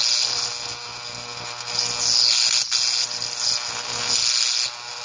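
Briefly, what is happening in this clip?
High-voltage discharge from a 15 kV transformer buzzing and sizzling as streamers crawl over dry concrete powder, over a steady electrical hum.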